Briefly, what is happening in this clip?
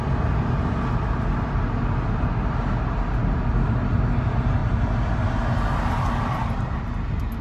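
Car driving, with steady road and engine rumble heard from inside the cabin.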